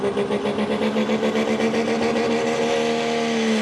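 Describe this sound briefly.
Diesel engine of a Dodge Ram 4x4 pulling truck at full throttle dragging a weight-transfer sled.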